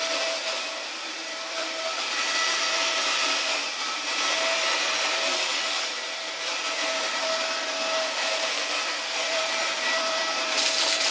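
Dyson DC24 Multi Floor upright vacuum cleaner running on carpet: a steady rush of air with a constant motor whine. About ten and a half seconds in, the hiss turns brighter and a little louder.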